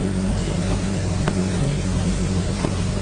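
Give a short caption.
Steady electrical hum, several low tones held without change, over a faint even hiss.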